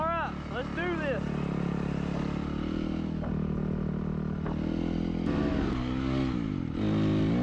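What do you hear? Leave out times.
Dirt bike engine, heard close up from the bike itself, revving up and down as the throttle is opened and closed while riding. Its pitch rises and falls again and again through the stretch.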